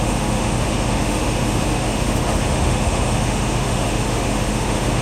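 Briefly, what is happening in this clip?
Semi-truck's diesel engine idling steadily while the tractor is being unhitched from its trailer.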